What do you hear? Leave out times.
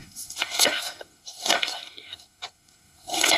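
Kitchen clatter: a series of sharp clinks and knocks of pots, dishes and utensils, about seven in all.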